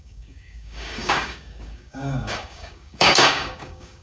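Handling noise in a workshop, ending in one sharp clunk a little over three seconds in that rings briefly and is the loudest sound.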